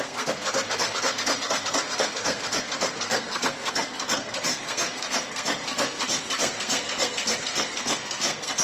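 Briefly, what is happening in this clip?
Power hammer pounding a red-hot Damascus steel billet.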